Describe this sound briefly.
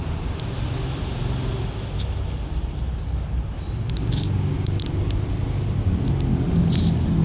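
A low, steady rumble that slowly grows louder, with a few scattered sharp clicks.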